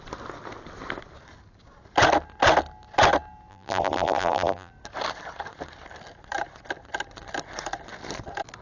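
Airsoft rifle firing in bursts: three short bursts about half a second apart, then a longer burst of just under a second, with a steady motor whine under each. Small crackles of leaves and twigs follow.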